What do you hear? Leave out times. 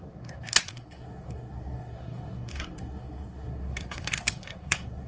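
Small diecast metal model cars being handled: scattered light clicks and taps as the toy cars are picked up, turned in the fingers and set down.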